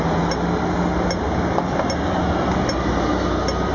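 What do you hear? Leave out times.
Dense city street traffic passing close.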